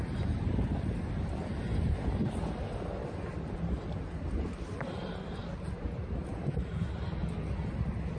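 Wind buffeting a handheld phone's microphone as a steady low rumble, over faint street traffic, with one brief click about halfway through.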